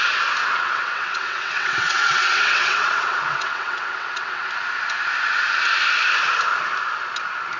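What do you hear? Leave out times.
Road traffic passing close by a stopped scooter.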